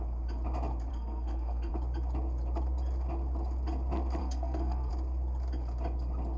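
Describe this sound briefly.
Vehicle engine running low and steady as it crawls over a rough stony dirt track, with loose metal on the body and rack rattling and clanking over the bumps.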